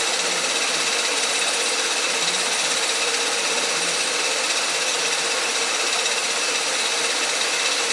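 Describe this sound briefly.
A steady mechanical whir with a hiss and a few faint constant tones, running evenly without a break.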